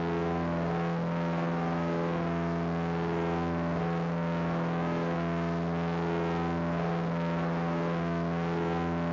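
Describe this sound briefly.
Small plane's engine and propeller heard from inside the cabin in flight: a loud, steady drone with a strong low hum and many overtones, unchanging throughout.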